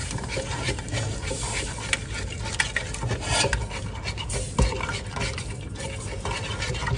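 Wooden spoon stirring fruit and sugar in a stainless steel pot, with the hiss of sugar poured in from a metal bowl and scattered knocks of the spoon against the pot.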